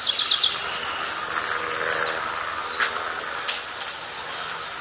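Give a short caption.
Birds calling in a park.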